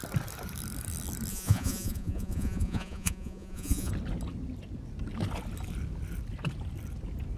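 Spinning reel being cranked as a hooked bass is played, a light mechanical whir with a few sharp clicks, over steady wind and water noise on an open boat.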